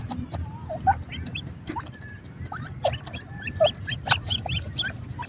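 Young francolins giving short chirping calls, scattered at first and more frequent in the second half, over light scratching and pecking clicks in dry soil.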